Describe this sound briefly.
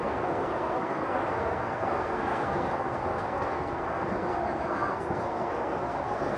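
Steady outdoor background noise with a low murmur of distant voices.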